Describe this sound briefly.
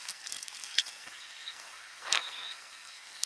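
Outdoor yard ambience.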